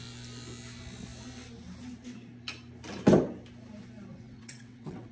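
Electric hair clippers humming steadily, with a hiss over the hum that stops about one and a half seconds in. A short loud sound comes a little after halfway, and a few light clicks follow.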